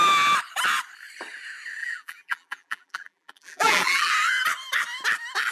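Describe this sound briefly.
A person screaming in three loud, high-pitched outbursts.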